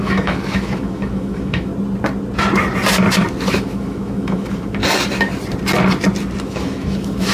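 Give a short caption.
A metal spatula clinking and scraping on a metal baking sheet as cookies are lifted onto a wire cooling rack, in scattered clicks and scrapes over a steady low hum.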